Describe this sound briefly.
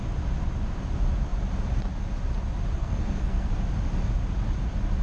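Steady road and wind noise inside the cab of a moving pickup truck: a low, even rumble of engine and tyres with wind hiss over it, unchanging throughout.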